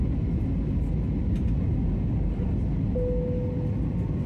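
Steady cabin noise of a jet airliner in flight, heard from a window seat: the even, loud rumble of engines and airflow. A short steady tone sounds for under a second about three seconds in.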